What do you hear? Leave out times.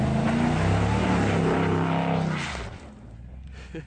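Pickup truck engine revving hard.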